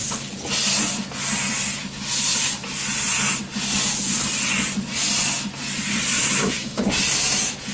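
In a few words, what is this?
breathing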